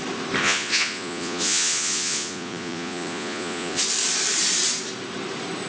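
Welding arc of a robot-arm wire-arc 3D printer depositing stainless steel, firing in repeated bursts of hiss about a second long, roughly every two seconds. A steady hum runs between the bursts.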